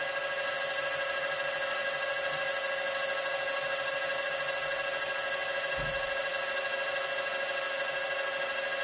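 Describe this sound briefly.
Metal lathe switched on.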